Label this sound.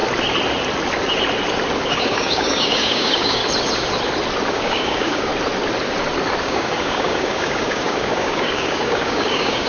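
stream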